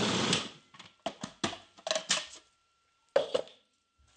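Food processor running and cutting off about half a second in, followed by a series of sharp plastic knocks and clatters as the bowl and lid are handled.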